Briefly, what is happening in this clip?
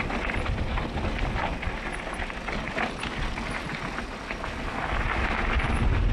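Mountain bike riding down a gravel trail: tyres on loose ground, with frame and drivetrain rattling and clicking over bumps.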